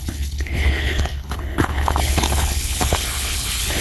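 Pieces of agatized coral and rock knocking and clinking together as they are shifted by hand on a pile of cut offcuts: a run of short sharp knocks in the first two seconds and a few more about three seconds in, over a steady hiss.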